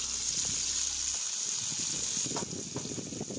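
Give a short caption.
Chicken drumsticks sizzling in a hot wok of sautéed onion and garlic over a butane burner, with a steady hiss.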